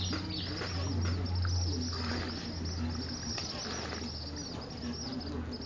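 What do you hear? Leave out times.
Birds chirping continuously at a high pitch over a steady low hum.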